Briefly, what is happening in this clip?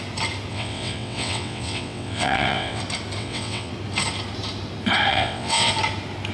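Small metallic clicks and clatter of the fittings on a high-pressure drain-jetting hose reel being handled, broken by a few short loud breaths close to the microphone.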